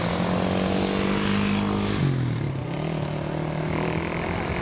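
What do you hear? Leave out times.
An engine running over a steady rumble, its pitch rising and falling again and again.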